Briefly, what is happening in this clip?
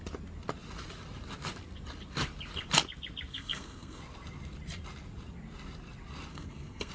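Hand shears snipping weeds at ground level: scattered sharp clicks of the blades closing, with rustling of the cut stems and leaves.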